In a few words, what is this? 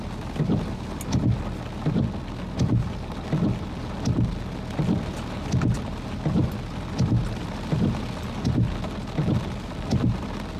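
windshield wipers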